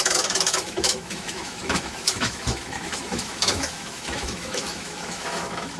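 A 115-horsepower outboard motor idling steadily, with a few dull knocks over it, the loudest about two and a half seconds in.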